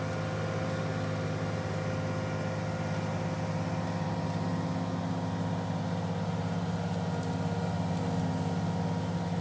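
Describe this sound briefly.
Ditch Witch SK600 compact tool carrier running steadily, its engine driving a hydraulic flail mower that cuts through grass and brush. Occasional sharp ticks sound over the steady machine noise.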